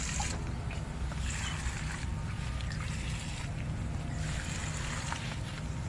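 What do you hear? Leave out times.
Liquid fertilizer solution pouring from a hose nozzle and splashing onto the plastic mulch at the base of chili plants, over a steady low rumble.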